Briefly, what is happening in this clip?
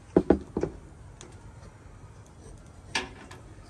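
Several sharp knocks and clinks.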